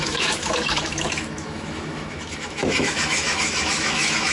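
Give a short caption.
Wire whisk stirring a cornstarch slurry into hot meat juices in a slow cooker's metal pot to thicken gravy: a rapid scraping and swishing.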